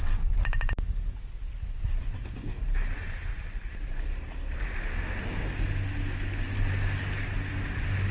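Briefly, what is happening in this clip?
Water sloshing against a jet ski's hull with wind noise.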